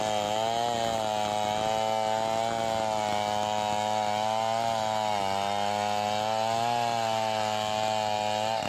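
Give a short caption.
Two-stroke chainsaw ripping a tangkil (melinjo) log lengthwise, running under load with its engine pitch rising and falling as the bar works through the cut.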